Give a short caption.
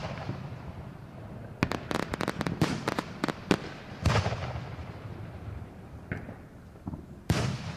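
Fireworks going off: a series of loud, sharp bangs, each trailing off in an echoing tail.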